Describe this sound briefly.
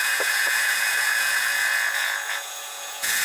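Metal lathe trepanning a flywheel blank.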